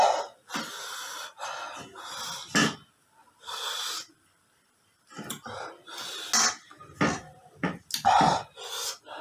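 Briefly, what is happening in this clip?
A man breathing hard through his mouth in short, irregular gasps and puffs from the burn of spicy chilli noodles, with a few sharper, louder bursts among them.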